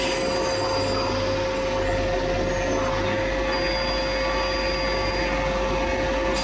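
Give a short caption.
Bench belt sander running with a steady motor hum, while a small wooden block is pressed against the belt again and again, each pass adding a loud rasping hiss of sanding.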